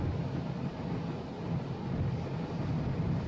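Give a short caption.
Cabin noise of a Volkswagen Jetta 1.4 TSI (turbocharged four-cylinder) at about 200 km/h: a loud, steady low drone of engine, tyre and wind noise as the car pulls slowly faster in sixth gear near top speed.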